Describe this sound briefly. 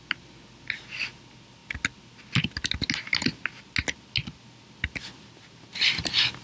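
Irregular, faint clicks and taps of hands working a computer keyboard and mouse, in clusters with short quiet gaps.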